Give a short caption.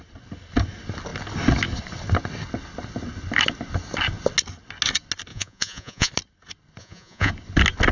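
A small dog scrabbling and pawing close by.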